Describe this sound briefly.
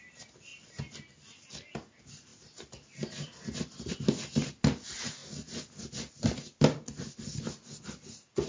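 Hands kneading and rolling a large ball of pizza dough on a kitchen countertop: irregular soft thumps and pats of the dough pressed and pushed against the counter.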